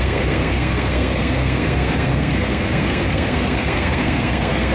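Steady rushing hiss of the fountain's high-pressure water jets spraying the mist screen, with a low rumble underneath.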